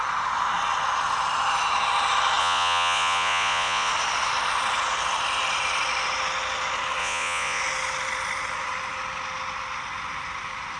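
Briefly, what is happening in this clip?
HO scale model freight train passing, led by diesel locomotives whose engine sound plays through small onboard speakers, along with the running noise of the train on the track.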